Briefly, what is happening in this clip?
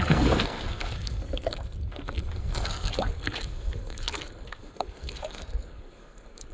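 Kayak paddle strokes: the blades dip and splash in the water.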